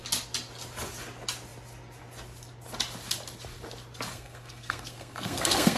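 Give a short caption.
Plastic of an inflatable tummy-time water mat crinkling and crackling as a West Highland white terrier paws, noses and chews at it: irregular clicks and scrapes.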